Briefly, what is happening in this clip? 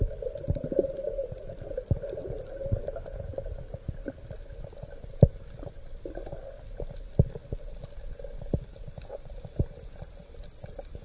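Underwater sound picked up by a diver's camera.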